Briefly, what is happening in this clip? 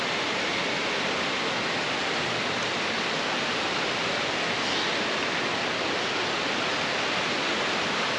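A waterfall, a steady, unbroken rush of falling water.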